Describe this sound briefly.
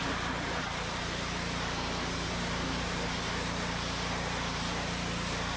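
Honda GX200 single-cylinder engine of a gas pressure washer running steadily, with the hiss of the high-pressure water jet spraying against a tractor's tyre and steel steps.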